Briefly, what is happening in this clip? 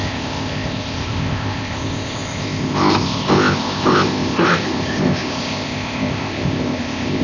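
Drag race car engine running at the strip.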